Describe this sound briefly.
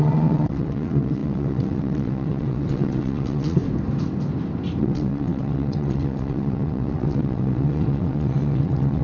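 Inside a KiHa 54 diesel railcar under way: a steady diesel engine drone over the running noise of the wheels on the rails.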